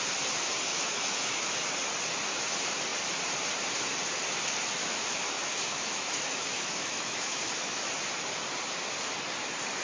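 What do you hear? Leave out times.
Steady, even rushing hiss with no rhythm or change, brightest in the high treble.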